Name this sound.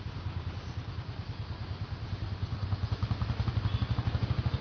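engine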